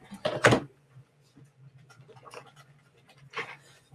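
Movement noise close to the microphone as one person leaves the desk chair and another sits down: a short loud burst of noise about half a second in, then faint rustling over a faint low hum.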